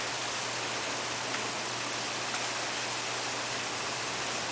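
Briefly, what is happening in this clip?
Rain pouring down in a thunderstorm, an even, unbroken hiss at a steady level.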